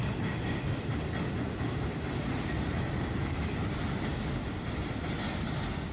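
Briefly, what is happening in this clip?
New York City Subway R160 train running on elevated tracks.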